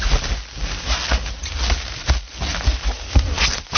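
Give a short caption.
Plastic cling wrap being handled and crinkled: irregular sharp crackles over a hiss.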